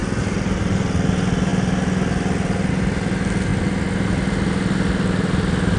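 Small engine on an inflatable pontoon boat running steadily, a constant low hum.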